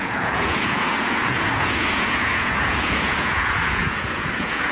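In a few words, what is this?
car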